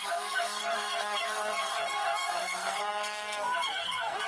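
Loud honking horn tones at several pitches over a steady low drone, with a few tones sliding down and back up near the end.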